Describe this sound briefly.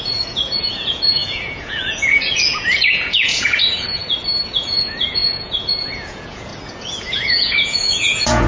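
A chorus of small birds chirping and twittering: many short high calls, overlapping densely, thinning out briefly a few times.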